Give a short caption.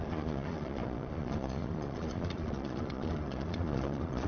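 Narrow-gauge field-railway train running, heard from its carriage: steady wheel-and-rail noise over a low hum, with occasional clicks from the track.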